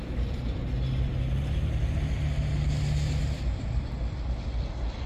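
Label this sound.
locomotive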